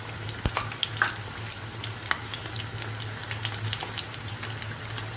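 Spring rolls deep-frying in hot oil in a pan: a steady sizzle scattered with many small crackles and pops. A sharp click comes just under half a second in.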